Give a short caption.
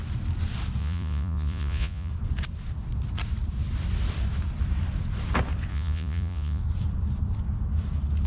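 Dead, dry annual fountain grass rustling and crackling as it is pulled out of concrete pots by hand, with scattered sharp snaps, over a steady low hum.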